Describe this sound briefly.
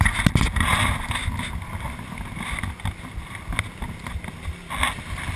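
Dirt bike engine running at low revs, with several sharp knocks.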